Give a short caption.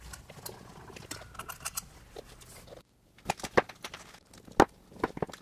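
Handling noise from wiring an electric motor: wires, plastic wire nuts and gloved fingers rustling, crackling and clicking against the plastic junction box.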